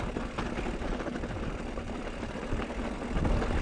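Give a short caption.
Riding noise from a mountain bike on a trail.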